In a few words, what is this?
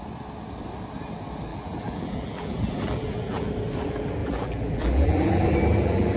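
track loader engine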